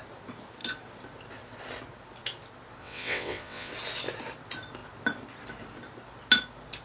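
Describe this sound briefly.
Chopsticks and a spoon clicking and scraping against ceramic bowls while two people eat.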